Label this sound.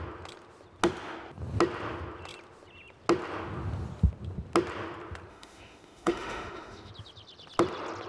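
axe on wedge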